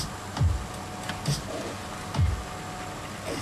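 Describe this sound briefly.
Wax crayons scratching and tapping on sketch paper in short irregular strokes and clicks.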